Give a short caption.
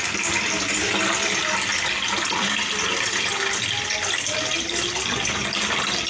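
Water running faintly from the plastic tap of a clay water jar into a plastic jug as it fills.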